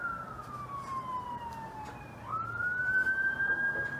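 Emergency vehicle siren in its slow wail: one long tone falling steadily for about two seconds, then sweeping back up and holding high.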